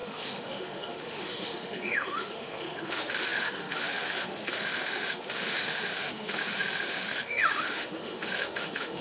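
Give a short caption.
Small birds chirping and calling: many short, high-pitched chirps.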